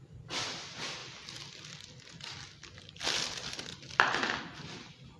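Crinkling and rustling as latex balloons are handled and rubbed against a foil balloon and the backdrop, in two spells, with a sharper, louder rub about four seconds in.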